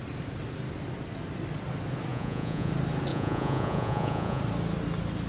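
A motor engine running with a low, steady hum that grows louder about one and a half seconds in and eases off near the end, with a single sharp click shortly before it eases.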